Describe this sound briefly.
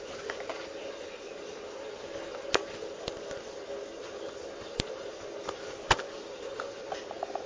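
Glue-based slime mixture being stirred in a container: soft scraping with a few sharp clicks of the utensil against the container.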